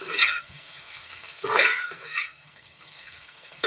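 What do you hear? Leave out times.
Pasta sizzling in a frying pan as it is stirred with a spoon, with scrapes and clinks of the spoon against the pan.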